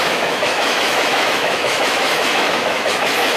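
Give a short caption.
JR Freight EF210 electric locomotive hauling a long freight train of tank wagons past at close range.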